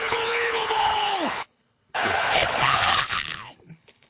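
A football play-by-play announcer's long, held yell over a cheering stadium crowd, falling in pitch at the end and cut off suddenly about one and a half seconds in. After a short silence comes a burst of laughter.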